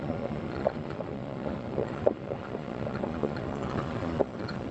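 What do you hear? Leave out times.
Vehicle tyres rolling over a gravel road: a steady crunching rumble with frequent small clicks and pops of stones.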